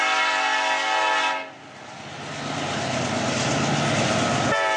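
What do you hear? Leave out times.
Diesel freight locomotive's air horn sounding four long blasts, each a chord of several tones, as the train approaches a grade crossing.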